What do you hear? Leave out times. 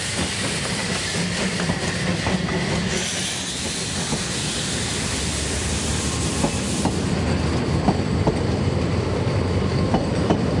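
Narrow-gauge steam train.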